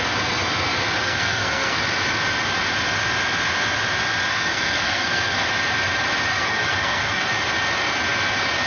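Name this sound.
jet engine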